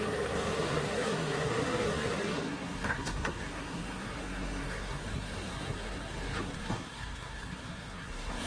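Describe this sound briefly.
Skid steer loader's engine running.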